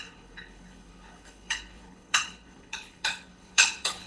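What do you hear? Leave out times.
Metal spoons and forks clinking and scraping on ceramic plates during a meal: about eight short, sharp clicks, irregularly spaced, with quiet between them.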